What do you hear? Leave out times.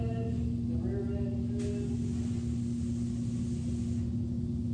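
Paint booth exhaust fan running with a steady, loud hum. Over it.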